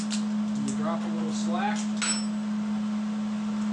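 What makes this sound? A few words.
hammer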